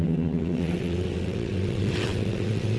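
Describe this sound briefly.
A touch-free automatic car wash heard from inside the car's cabin. The pumps and gantry motors hum steadily, starting suddenly at the outset.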